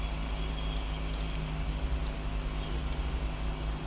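About six light, sharp clicks at irregular intervals, two of them in quick succession about one and a half seconds in, over a faint steady hum.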